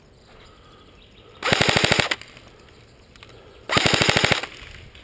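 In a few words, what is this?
airsoft rifle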